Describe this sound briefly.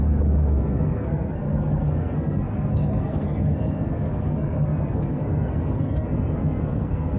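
Car driving, heard from inside the cabin.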